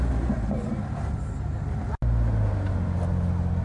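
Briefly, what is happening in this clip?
Off-road Jeep engines working at low speed over rock.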